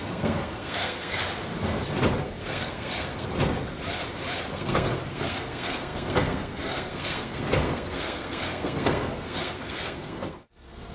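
Factory machinery running with a regular rhythmic swish, about one and a half strokes a second. Near the end it cuts off suddenly and a steadier machine hum takes over.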